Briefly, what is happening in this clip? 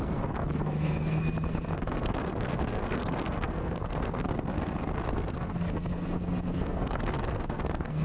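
Yamaha MT-09 Tracer's inline three-cylinder engine running at a steady cruise while riding, its hum shifting slightly in pitch, under heavy wind rush on the microphone.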